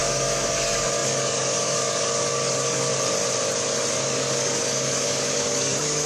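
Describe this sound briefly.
Outboard motor of a river boat running at a steady pitch, with rushing water and wind noise.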